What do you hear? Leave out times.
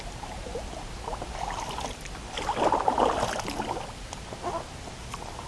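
Paddle strokes through shallow marsh water beside a small boat.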